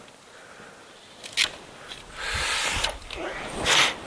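Hand pruning secateurs cutting a rose cane: one sharp snip about one and a half seconds in, then a short rustle and a second sharp click near the end.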